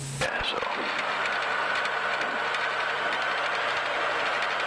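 Cockpit noise of a Diamond DA40 light aircraft on final approach: the steady drone of engine, propeller and airflow through the cabin, with a faint steady whine. A short burst of hiss cuts off with a click in the first half-second.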